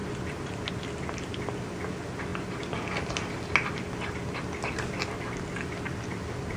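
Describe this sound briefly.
Cat eating raw chicken pieces off a tile floor: faint, irregular small clicks of chewing and licking.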